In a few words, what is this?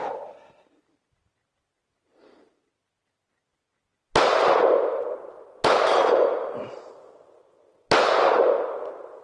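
pistol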